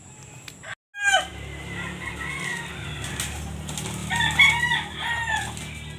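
Two roosters fighting, with short repeated clucks and squawks starting about a second in and loudest around four and a half seconds in.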